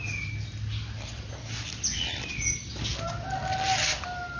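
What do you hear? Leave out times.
Small cage finches giving short, falling chirps.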